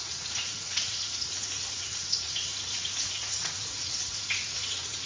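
Flour-coated chicken breast pieces shallow-frying in oil in a pan: a steady sizzling hiss with scattered small crackles.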